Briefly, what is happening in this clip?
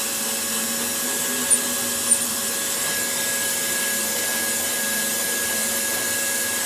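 Steady hum and hiss of running shop machinery.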